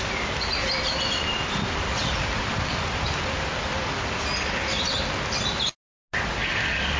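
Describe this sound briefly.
Hidden songbirds singing in short, repeated chirping phrases over the steady hiss of rain falling on the trees.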